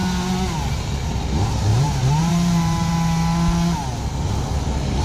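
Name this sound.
chainsaw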